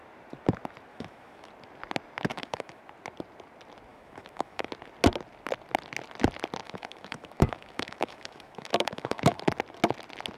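Rain falling, heard as irregular sharp taps of raindrops striking, coming thicker near the end.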